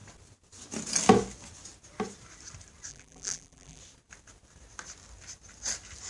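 A cat scuffling inside a cardboard box: scattered scrapes and taps of claws and body against the cardboard, the loudest a bit over half a second in.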